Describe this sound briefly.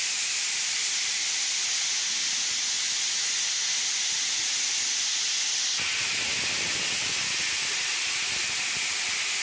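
Multi-blade granite block cutting machine sawing stone under water spray: a loud, steady hiss of the diamond blades grinding through granite and the cooling water.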